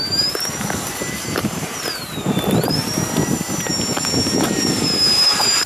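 High whine of an XK A600 DHC-2 Beaver RC plane's brushless electric motor and propeller flying overhead. Its pitch dips twice and climbs back, holds steady, then stops abruptly near the end.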